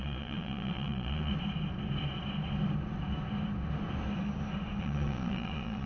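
Steady wind noise buffeting an action camera's microphone mounted on a windfoil's mast and boom while sailing at speed, a loud low rumble with water rushing beneath.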